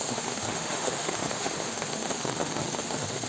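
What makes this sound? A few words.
rain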